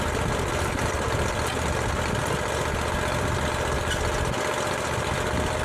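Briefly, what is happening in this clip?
Wood-Mizer portable sawmill's engine started with the ignition key.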